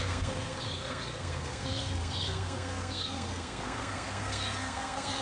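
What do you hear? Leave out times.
Many honeybees buzzing at close range: a continuous hum of several overlapping pitches that waver as individual bees move and fly.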